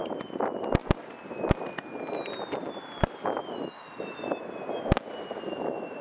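Fireworks display: aerial shells bursting with about five sharp bangs over a dense crackle of smaller pops, while several long whistles slowly fall in pitch through the middle of it.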